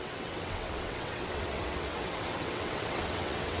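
Water of the Trevi Fountain cascading over its rocks into the basin: a steady, loud rush of water.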